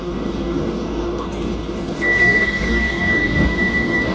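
Docklands Light Railway train standing at a platform with a steady low hum. About two seconds in, a steady high door-closing warning tone sounds, and the doors shut with a sharp knock near the end.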